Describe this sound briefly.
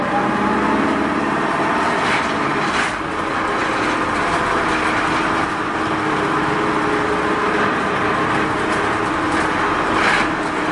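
Mitsubishi Fuso Rosa minibus running, heard from inside the cabin.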